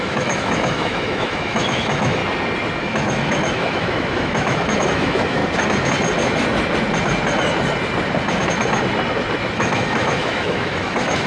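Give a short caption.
A KiwiRail DL class diesel-electric locomotive sounds one long horn blast as it approaches.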